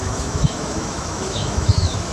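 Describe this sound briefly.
Outdoor ambience.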